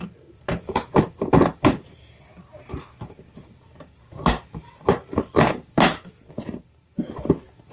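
Irregular knocks and clatters of things being handled and set down on a kitchen counter close to the phone, coming in clusters.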